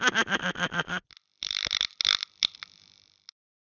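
A woman laughing: a quick run of short laughs for about a second, then breathier, hissing bursts that trail off and stop about three and a half seconds in.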